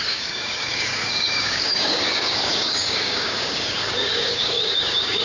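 Small birds singing: runs of quick, high, repeated chirping notes around the middle and again near the end, over a faint steady background.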